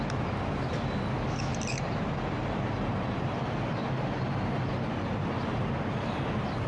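Old, weakened domestic canary held cupped in a hand, giving a few faint short high chirps a little over a second in, over a steady low background hum.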